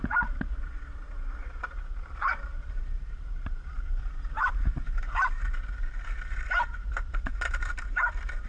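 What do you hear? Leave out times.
Small dog barking in many short, excited yaps at irregular intervals.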